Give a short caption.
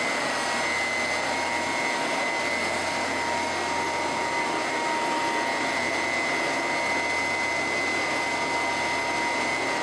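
Early-1940s Royal Model 131 upright vacuum cleaner: a short knock.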